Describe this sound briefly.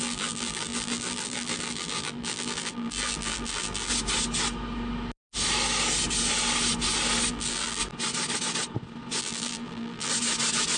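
Airbrush spraying the first coat of paint in many short on-off bursts of hiss in quick succession, over a steady low hum.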